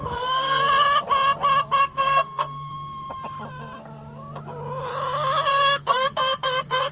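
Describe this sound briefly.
Chickens clucking and calling in two long runs of repeated pitched calls.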